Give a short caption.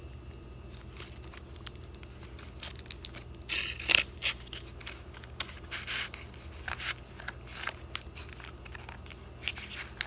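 Blue stretchy slime being kneaded and pulled apart by hand, giving sticky crackles, clicks and tearing sounds. The sounds come scattered.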